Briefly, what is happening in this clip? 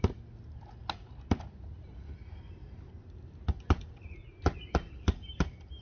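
Hammer nailing vinyl siding panels to a wooden wall.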